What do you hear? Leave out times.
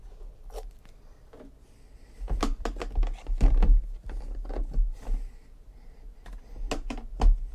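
Handling noise from an aluminum briefcase-style card case and its cardboard box: irregular clicks, taps and knocks as the metal case is tipped, turned and set down.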